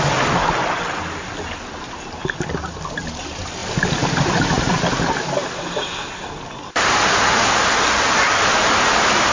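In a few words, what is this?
water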